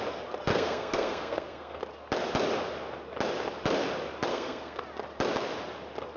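Pirotecnia Trani aerial firework shells bursting overhead in a rapid, uneven volley: about a dozen sharp bangs, each trailing off in a long echo.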